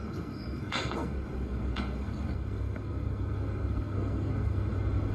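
Wooden push-along duck toy knocking on a hard tiled floor: three sharp clacks, the second a half, about a half seconds in, the loudest.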